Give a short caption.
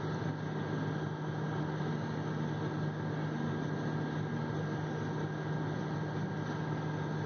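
Haul truck's diesel engine idling steadily with a constant low hum, heard from inside the cab while the truck stands still.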